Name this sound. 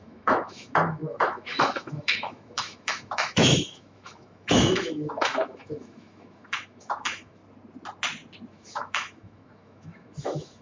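table tennis ball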